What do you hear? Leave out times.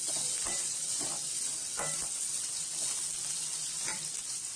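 Onions, garlic, chillies and whole spices sizzling in hot oil in a metal kadai, with a metal ladle scraping and knocking against the pan at irregular moments as they are stirred.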